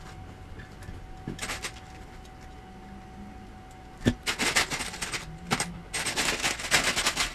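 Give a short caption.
Hand assembly of a small RC buggy chassis: scattered light clicks and taps of small parts and screws being handled and fitted.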